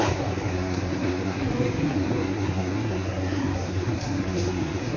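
Steady low mechanical hum with a constant drone, and a short click just after the start.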